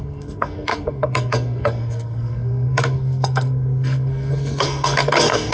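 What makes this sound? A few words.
bow jig clamp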